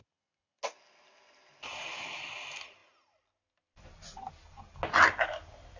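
A ring-pull can of condensed milk being opened: a few small clicks, then a loud crackling pop as the lid is pulled off about five seconds in. Earlier there is a single sharp click and about a second of steady hiss.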